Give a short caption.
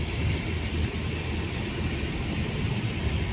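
Steady engine and road noise of a car driving along, heard from inside the cabin: an even low rumble under a hiss of tyres.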